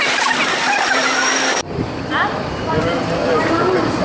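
Pool water sloshing and splashing close to the microphone, with voices over it. About two seconds in, the sound cuts off abruptly to a quieter stretch with faint distant voices.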